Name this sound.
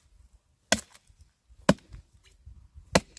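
chopping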